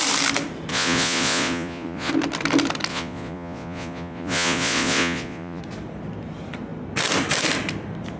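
Impact wrench hammering in five short bursts on the primary shaft of a Twin Disc MG509 marine transmission, driving the bearing further down onto the shaft.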